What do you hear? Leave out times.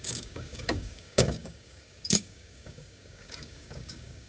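Hand ratchet wrench clicking in runs as it is worked on the bolts behind a car's rear wheel hub assembly.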